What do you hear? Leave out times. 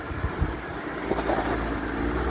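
Jeep Wrangler Rubicon engine running steadily at low revs as the 4x4 crawls over sandstone rock, with a couple of short knocks from the vehicle working over the rocks.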